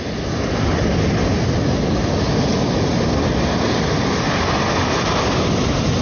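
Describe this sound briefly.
Sea waves breaking and washing up a sandy beach.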